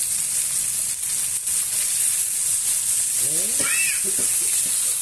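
Lamb ribs frying in an electric skillet, a steady even sizzle as the meat sears on its first side before being flipped.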